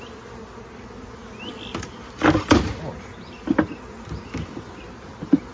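Honeybees buzzing around an opened hive, with a few sharp wooden knocks from hive parts and the bee package being handled, the two loudest about two and a half seconds in.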